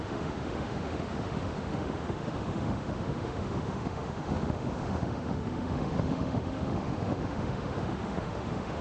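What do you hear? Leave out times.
Wind rushing over the microphone on a moving motorcycle, with the BMW R 1200 GS Adventure's boxer-twin engine running underneath. The engine note rises and falls as the bike speeds up and slows between curves.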